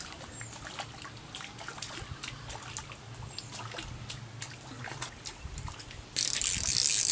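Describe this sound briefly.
Fishing reel ratcheting in two long spells.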